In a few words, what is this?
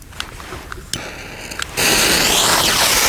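firecracker fuse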